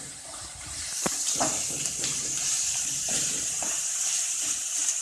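Onions, green chillies and curry leaves sizzling in hot oil in an aluminium kadai, stirred with a perforated metal spatula that clicks and scrapes against the pan. The sizzle grows louder about half a second in.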